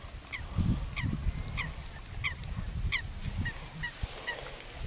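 Birds calling in a quick series of short, downward-slurred calls, about two or three a second, growing fainter near the end, over a low wind rumble.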